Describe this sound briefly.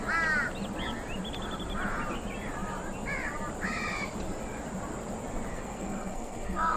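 Crows cawing: short, harsh calls come singly and in small groups at irregular intervals.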